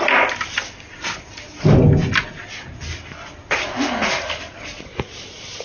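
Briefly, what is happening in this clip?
Household handling noises.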